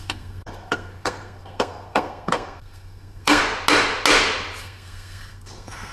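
Mallet tapping a cup-shaped driver to seat a new rear main seal into the back of a Mazda Miata engine. A series of light, sharp taps is followed by three harder blows in quick succession a little past the middle, each with a ringing tail.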